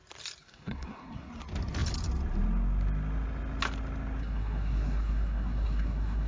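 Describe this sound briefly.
Opel Omega B's X20XEV 2.0-litre 16-valve four-cylinder engine cold-started in hard frost, heard from inside the car: a few clicks.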